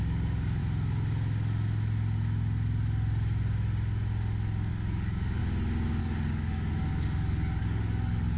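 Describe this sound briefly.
A steady, low engine drone runs without a break, like a machine idling.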